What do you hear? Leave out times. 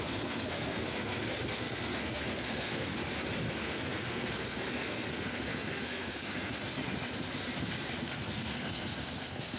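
Heavy freight train of open gondola wagons rolling past: a steady rumble of steel wheels on rail, with a rapid clickety-clack as the wheelsets cross rail joints.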